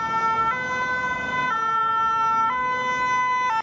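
French two-tone emergency-vehicle siren (the 'pin-pon' sound) alternating between a lower and a higher note about once a second, then cutting off suddenly near the end.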